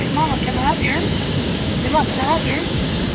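Wind noise on the microphone and surf, with background voices in two short spells.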